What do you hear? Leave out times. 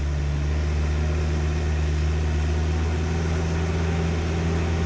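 Four-wheel-drive vehicle's engine running at low speed on a rough dirt track, a steady drone.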